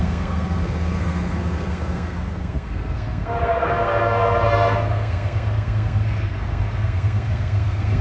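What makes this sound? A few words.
train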